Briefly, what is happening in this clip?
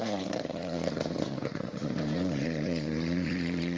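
Mitsubishi Lancer Evolution rally car's turbocharged four-cylinder engine revving hard as it drives past on gravel. The pitch dips and climbs again as it comes off and back on the throttle, with stones rattling under the tyres.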